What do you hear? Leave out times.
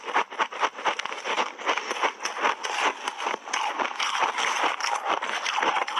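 Shaved ice coated in matcha powder crunched between the teeth in big mouthfuls, close to the microphone: a dense, continuous run of crackling crunches.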